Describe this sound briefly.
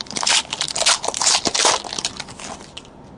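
A foil trading-card pack wrapper is torn open and crinkled by hand.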